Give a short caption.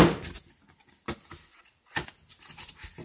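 Thin cereal-box cardboard being folded and pressed flat by hand on a wooden table: rustling and scraping with a few thumps.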